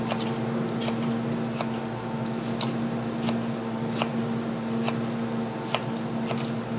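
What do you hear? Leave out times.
Kitchen shears snipping raw chicken pieces.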